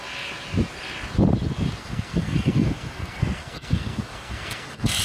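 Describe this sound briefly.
Wind buffeting the microphone in loud, irregular low rumbling gusts.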